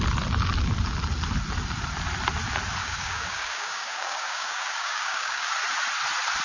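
Steady rain-like hiss that starts suddenly after a short silence, with a low rumble beneath it that fades out about three and a half seconds in.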